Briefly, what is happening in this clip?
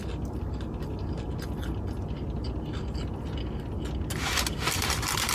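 Close-up chewing of a fried fish sandwich, with small wet clicks over a steady low hum.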